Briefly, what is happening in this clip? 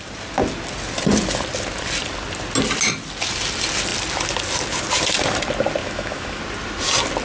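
Sugar poured and scraped from a plastic measuring cup into a metal pot of boiling milk, over a steady hiss, with scattered sharp taps of the cup on the pot.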